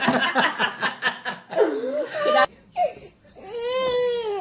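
Laughter and voices, then a baby crying: one long wail near the end that rises and then falls in pitch.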